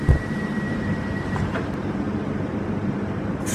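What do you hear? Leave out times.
Z 50000 Francilien electric train standing at the platform before departure, its equipment giving a steady hum.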